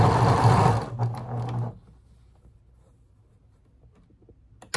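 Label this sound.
sewing machine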